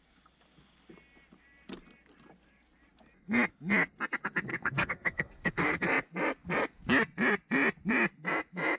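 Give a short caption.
Duck call blown close by.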